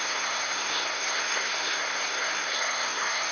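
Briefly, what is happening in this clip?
Steady high-pitched insect chorus.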